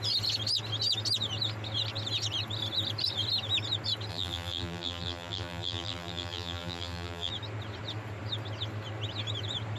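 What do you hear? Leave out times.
Newly hatched chicks peeping.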